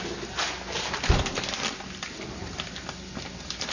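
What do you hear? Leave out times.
Scrambled eggs sizzling in a nonstick frying pan, with a utensil scraping and stirring them in quick, uneven strokes.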